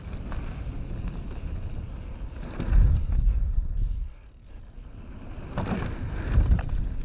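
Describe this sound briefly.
Mountain bike descending a dirt and gravel trail from the rider's helmet: tyre noise and rattling over the rough ground with wind rush on the microphone.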